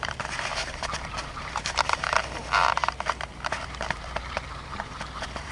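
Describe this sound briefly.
Handling noise on a body-worn camera's microphone: clothing rustling and scraping in short bursts, with many scattered sharp clicks, as a short fishing rod and small reel are picked up and worked, over a steady low hum.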